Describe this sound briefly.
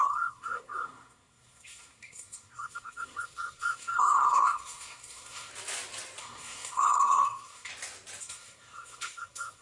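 Zebra dove (perkutut) singing.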